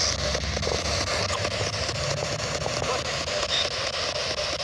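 Ghost box sweeping through radio frequencies: a steady hiss of static broken by quick, regular ticks several times a second and brief blips of radio sound.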